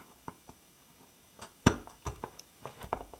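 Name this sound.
knife handle fitting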